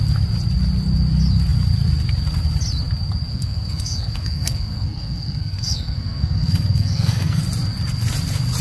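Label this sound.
insect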